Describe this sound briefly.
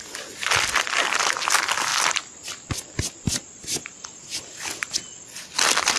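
Footsteps on a grassy dirt forest trail, with rustling of grass and dry leaves.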